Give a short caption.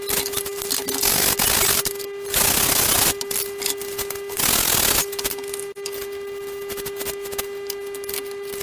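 Hand sanding of balsa wood.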